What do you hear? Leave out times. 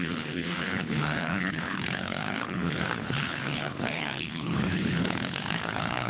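Several motocross dirt bikes' engines revving hard, their pitch rising and falling over and over as the riders open and close the throttle through the corners.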